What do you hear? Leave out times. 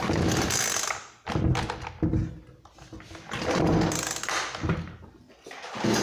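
Husqvarna 236 chainsaw being pull-started.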